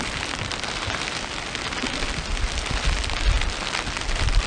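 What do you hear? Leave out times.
Rain falling on a tarp overhead: a dense, steady scatter of drop hits.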